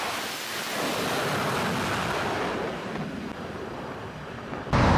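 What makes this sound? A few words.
jet engine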